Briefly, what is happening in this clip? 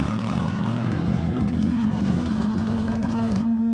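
Gen V LT V8 in a swapped Mazda RX2 making a drag-strip launch, heard from inside the cabin.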